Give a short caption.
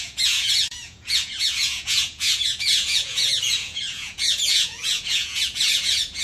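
A flock of rose-ringed parakeets squawking, many harsh calls overlapping almost without pause.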